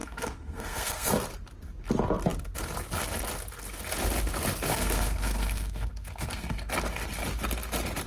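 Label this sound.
wrapping paper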